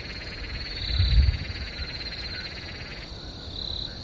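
Night-time chorus of calling insects and frogs: a dense high buzzing trill that drops out about three seconds in, with short high chirps repeating every couple of seconds. A brief low rumble comes about a second in.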